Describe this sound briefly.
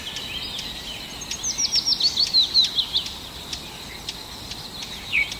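Birds chirping and calling.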